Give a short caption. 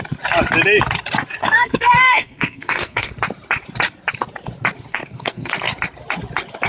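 Cyclocross racers running up dirt log steps with their bikes: repeated clicks and knocks of shoes and bike frames.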